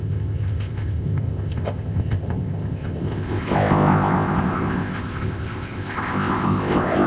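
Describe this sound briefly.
Diesel engine of a mobile wood chipper running steadily.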